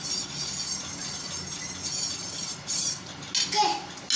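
Milk being stirred in a non-stick pan, a soft scraping hiss, then two sharp clinks of kitchenware against the pan near the end.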